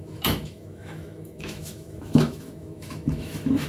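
Plastic kitchen containers being picked up and set down on a wooden table as it is cleared: a handful of short knocks and clatters, the loudest about two and a half seconds in.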